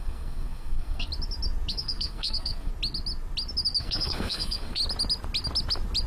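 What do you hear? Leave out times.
A baby chick peeping.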